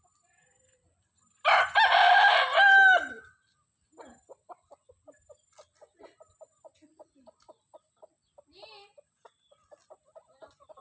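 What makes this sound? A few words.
rooster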